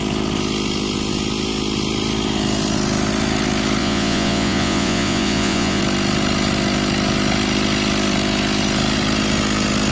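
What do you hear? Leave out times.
Maruyama KC26M 26cc two-stroke brush cutter engine idling smoothly.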